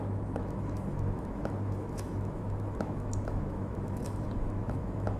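Irregular light ticks and taps of a stylus writing on a tablet screen, over a steady low electrical hum.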